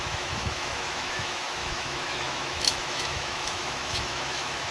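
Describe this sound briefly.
Handling noise from a metal microphone and its chrome tripod stand being screwed together by hand.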